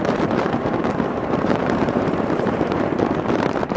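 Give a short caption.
Go-kart engine running at speed, heard from on board, its pitch rising and falling as the kart goes through the corners.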